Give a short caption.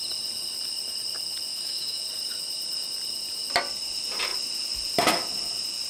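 Steady chorus of crickets chirring at several high pitches. A few light metal clicks of tongs against a pot and cup break in.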